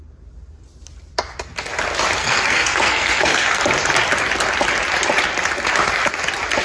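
A small audience in a recital hall applauding at the end of a chamber piece. The hall is hushed at first; a single clap comes about a second in, then the applause builds quickly and carries on steadily.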